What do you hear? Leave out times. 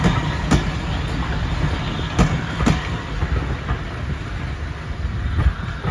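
Flying Scotsman, an LNER A3 steam locomotive, and its train running on the line: a low rumble with irregular sharp clacks of wheels over rail joints, growing gradually quieter.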